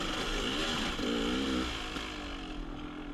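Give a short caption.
KTM dirt bike engine revving up and down as the bike accelerates and shifts along a trail, with wind rush on a helmet-mounted camera.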